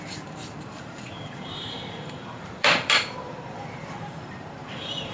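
Two sharp clinks about a quarter second apart, about two and a half seconds in: a utensil knocking against a plastic mixing bowl of batter.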